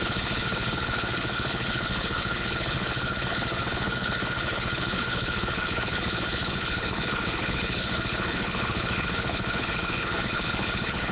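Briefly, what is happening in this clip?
Small engine running steadily at a constant speed, unchanged throughout, with a fast, even chatter.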